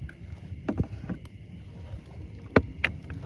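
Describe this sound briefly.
Small boat moving through a flooded field: water sloshing and plants brushing against the hull, with scattered sharp knocks and clicks as the boat and the snails plucked from the plants are handled.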